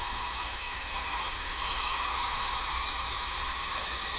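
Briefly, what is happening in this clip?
Steady high hiss of dental operatory equipment.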